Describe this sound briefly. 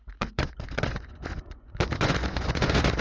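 Wind buffeting the microphone, with rolling rumble from a low-mounted camera moving along a street. It is a loud, even rush.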